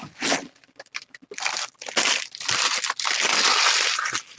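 Empty trading-card pack wrappers crinkling and rustling in short, irregular bursts as they are gathered up and crumpled.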